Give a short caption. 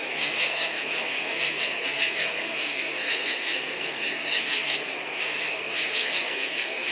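A night chorus of crickets and katydids: a dense, high, rapidly pulsing chirring.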